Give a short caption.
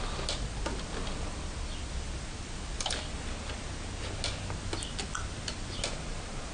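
Scattered sharp clicks of a computer mouse and keyboard, about eight spread irregularly, over a faint low steady hum.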